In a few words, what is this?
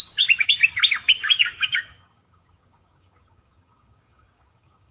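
bulbul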